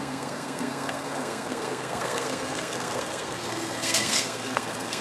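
Steady sizzling hiss from the biryani pot of chicken gravy on the gas stove while spoonfuls of parboiled rice are layered in. A clink at the start, a brief scrape of the metal spoon about four seconds in, and a short clink about a second later.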